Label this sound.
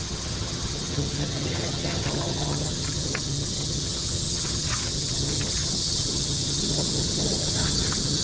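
wind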